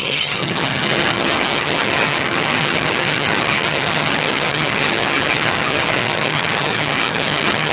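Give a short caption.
Stihl chainsaw ripping lengthwise along a marked line in a squared timber log, running at full throttle under load.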